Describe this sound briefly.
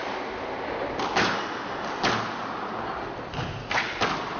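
Squash rally.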